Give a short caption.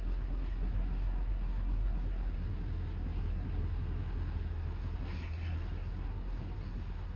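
Large cargo truck's engine running with a steady low rumble as it climbs slowly.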